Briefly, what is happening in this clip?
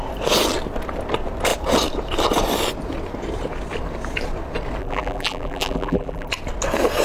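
A person biting and chewing chili-coated oysters close to a clip-on microphone.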